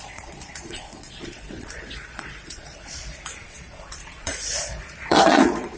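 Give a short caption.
Spatula scraping and knocking against a metal wok as fried rice is stirred, with scattered clinks of dishes and utensils.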